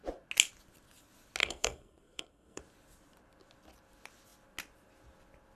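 A few scattered clicks and taps of felt-tip markers being handled: one marker set down and the next taken from its plastic case, with small knocks against the paper and case.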